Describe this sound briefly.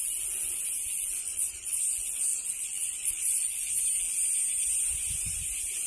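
A steady, high-pitched chorus of buzzing insects, with brief low rumbles of wind on the microphone now and then.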